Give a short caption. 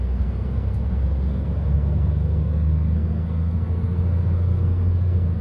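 Dennis Trident double-decker bus's diesel engine running under way.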